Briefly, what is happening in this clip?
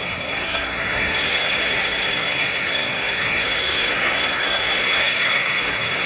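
McDonnell Douglas DC-10-10 taxiing on its three General Electric CF6-6 turbofans: a steady high whine over a jet rush, growing steadily louder as the jet comes closer.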